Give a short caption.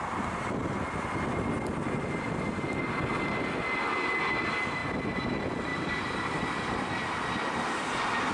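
Jet noise from a JetBlue Airbus A320-200's IAE V2500 turbofans at climb power just after takeoff: a steady rumble with engine whine tones that slowly fall in pitch as the plane passes.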